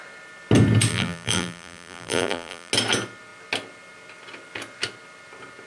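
Metal clinks and scrapes from the parts of a restored hand-cranked meat grinder being fitted together as the crank handle goes onto the shaft: a cluster of louder scraping knocks about half a second in, then a few light ticks.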